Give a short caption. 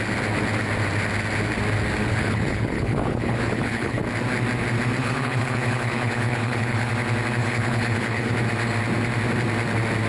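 Y6 multirotor drone's six electric motors and propellers running in flight, heard up close from a camera hardmounted to the frame: a loud steady buzz with whining tones that shift in pitch now and then as the throttle changes.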